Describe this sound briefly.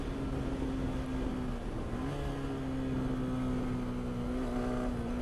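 Yamaha R15 V3's 155 cc single-cylinder engine pulled hard under acceleration.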